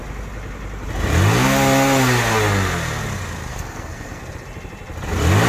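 TVS Star City 110 cc single-cylinder four-stroke motorcycle engine idling, then revved twice with the throttle. The first rev climbs in pitch and falls back to idle, and the second climbs again near the end. No pat-pat popping comes from the exhaust as the throttle closes: the misfire backfire on deceleration is gone after carburettor tuning.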